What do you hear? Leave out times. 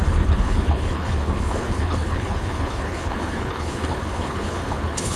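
Low engine and road rumble inside the cabin of a 2022 Audi Q5 with a 2.0-litre turbocharged four-cylinder, growing gradually quieter as the SUV slows toward stopped traffic.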